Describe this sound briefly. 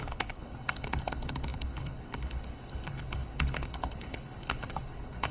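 Typing on a computer keyboard: a run of irregular keystrokes.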